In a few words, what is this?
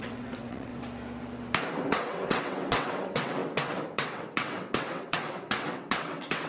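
hammer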